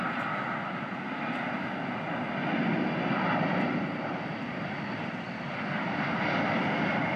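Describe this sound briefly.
Distant jet airliner engines.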